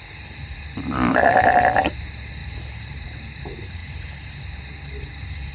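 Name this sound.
sheep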